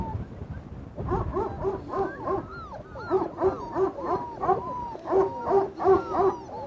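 Young puppies whimpering and whining in many short cries that rise and fall, coming thick and fast from about a second in and louder near the end.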